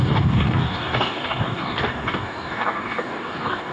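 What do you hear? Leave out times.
Heritage Victorian Railways rail motor approaching and passing, its engine hum growing steadily louder.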